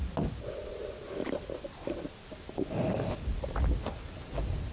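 A person gulping and swallowing a drink from a plastic cup, close to the microphone, with small wet mouth clicks.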